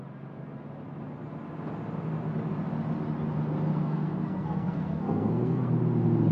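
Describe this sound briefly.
1950s sports racing car engines running hard, rising slowly in pitch and growing steadily louder.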